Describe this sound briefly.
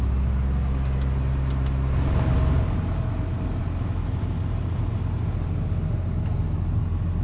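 John Deere 7710 tractor's six-cylinder diesel engine running, heard from inside the cab.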